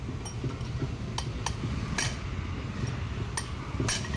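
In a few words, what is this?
hammer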